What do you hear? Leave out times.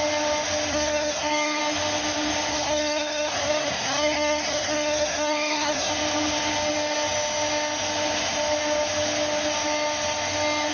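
CNC router spindle running at high speed with a steady whine while its bit carves a relief pattern into a wooden panel.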